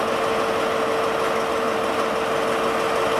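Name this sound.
diesel locomotive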